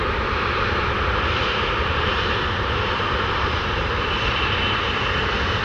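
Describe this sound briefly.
Turbofan engines of a twin rear-engined business jet during its landing rollout.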